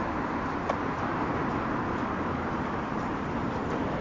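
Steady outdoor urban background noise of road traffic running.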